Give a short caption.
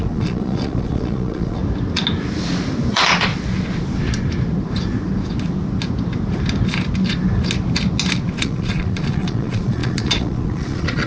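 Metal derby-cover screws on a Harley-Davidson primary case being turned out by hand, giving faint scattered metallic ticks and scrapes.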